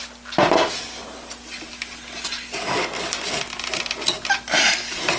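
Handling noise from a Black & Decker 1 hp router being lifted and turned over in the hands. One loud clunk comes about half a second in, then a scatter of lighter knocks and rattles.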